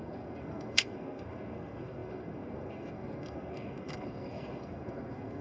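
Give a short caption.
Bow-mounted electric trolling motor running with a steady low hum.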